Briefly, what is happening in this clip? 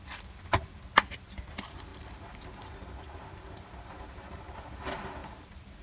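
Scattered light clicks and taps of a fork and chopsticks against a bowl and a plastic noodle rack, with soft wet squishes of cooked noodles being stirred and lifted.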